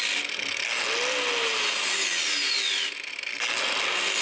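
Cordless angle grinder with a flap disc grinding on a metal oil pan. It runs in bursts: a brief let-off about half a second in, then a longer run that winds down with a falling whine about three seconds in before the grinder is started again.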